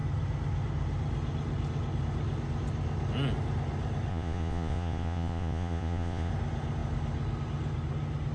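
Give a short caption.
Semi-truck's diesel engine running steadily, a low drone heard from inside the cab.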